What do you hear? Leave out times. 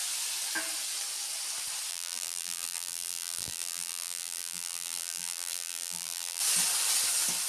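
Boiled dried prawns sizzling steadily in hot oil in a kadai, stirred with a metal spatula.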